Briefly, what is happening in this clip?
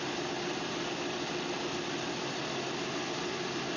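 Boeing B-17 bomber's Wright R-1820 Cyclone radial engines idling on the ground, a loud, steady, unbroken drone with an even hum beneath it.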